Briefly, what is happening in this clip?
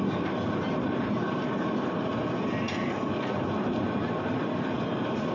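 Electric mini reversible concrete mixer (RM 1050) running under test: a steady mechanical rumble and rattle from the machine.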